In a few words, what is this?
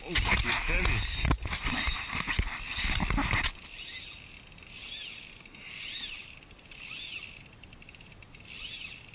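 fishing reel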